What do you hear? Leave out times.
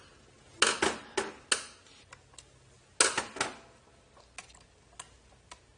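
Irregular light clicks and clacks of a wall light switch and its wires being handled, as the wires are worked free of the switch's push-in terminals.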